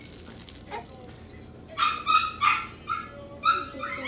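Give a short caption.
Chihuahua puppies yipping and barking in play.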